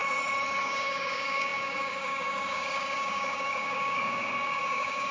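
Metal-spinning lathe running at steady speed with a constant whine while a hand-held spinning tool is pressed against the turning copper blank.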